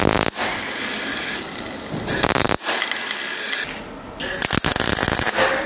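MIG welder tack-welding steel square tubing: three short bursts of crackling arc, near the start, about two seconds in and about four and a half seconds in.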